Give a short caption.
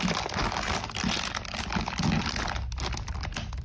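Clear plastic packaging film crinkling and rustling as hands fold and wrap it, in stretches broken by a few short pauses, with occasional light taps.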